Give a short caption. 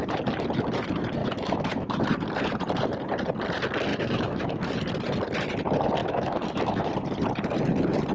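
2021 Indian Scout Bobber's V-twin engine running steadily at road speed, mixed with wind and road noise.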